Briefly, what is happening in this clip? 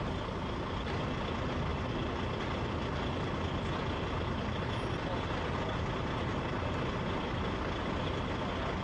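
Heavy diesel engine of a large mobile crane running steadily.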